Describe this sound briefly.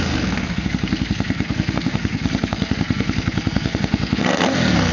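Ducati Multistrada 1200's V-twin idling through a Termignoni slip-on exhaust with a LeoVince link pipe.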